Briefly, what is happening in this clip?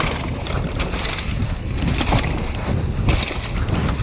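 Mountain bike descending a leaf-covered dirt trail at speed: wind rushing over the microphone with the low rumble of tyres on the ground, and short knocks and rattles from the bike over bumps throughout.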